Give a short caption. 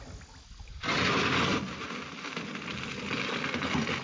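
Small canoe on the water: water sloshing with scattered knocks on the aluminium Grumman 129 Solo canoe's hull, and wind buffeting the microphone.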